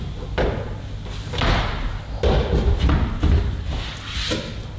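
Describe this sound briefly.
A climber's hands and climbing shoes hitting and slapping the holds of an overhanging bouldering wall: irregular sharp knocks and thuds.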